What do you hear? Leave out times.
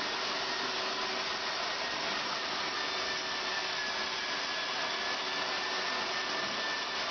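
Long-reach electric drywall sander sanding a plaster ceiling join, with a dust-extraction vacuum drawing through its hose. It makes a steady whir with a hum and a higher whine that wavers a little in pitch.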